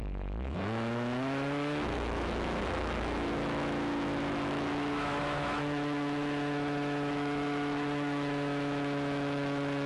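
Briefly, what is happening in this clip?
Model airplane's motor and propeller heard from on board, loud.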